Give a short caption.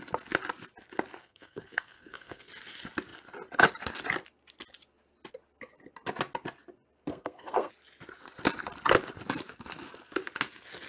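Trading-card packs being torn open by hand: irregular ripping and crinkling of the wrappers, with sharp clicks and short pauses between rips.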